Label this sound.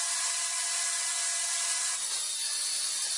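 table saw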